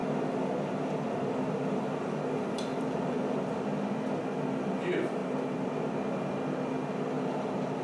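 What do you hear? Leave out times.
Shrimp sizzling on a hot salt block in a Traeger pellet grill, over the grill's steady motor hum, with scattered clicks and pops.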